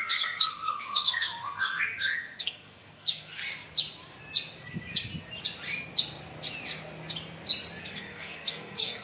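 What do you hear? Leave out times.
Javan bush lark (branjangan) singing almost without pause: a fast run of sharp, high chirps.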